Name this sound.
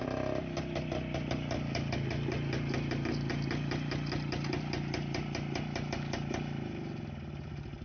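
motorcycle engine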